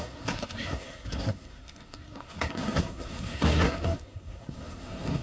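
Handling of a heavy canvas tent bag: scuffing footsteps and rustling as it is carried, with a dull thump a little over three and a half seconds in as it is set down on the floor.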